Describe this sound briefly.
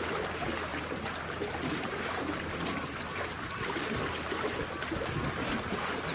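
A passing warship's engines give a low steady hum under rough wind and water noise.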